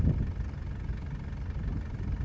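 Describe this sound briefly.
Vehicle engine idling with a steady low rumble.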